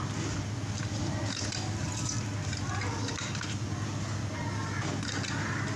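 A few faint wooden clicks and taps as lemon halves are squeezed with a wooden hand press, over a steady low hum.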